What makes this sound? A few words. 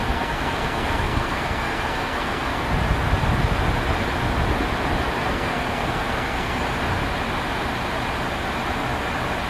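locomotive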